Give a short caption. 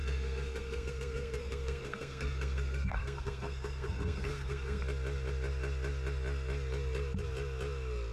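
Honda TRX250R quad's two-stroke single-cylinder engine revving up and down repeatedly under throttle on sand.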